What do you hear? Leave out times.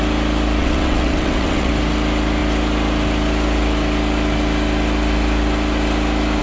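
Motor of a ride-on calf milk feeding cart running steadily, a constant low hum with several even tones, as milk is dispensed through its hose into the calf trough.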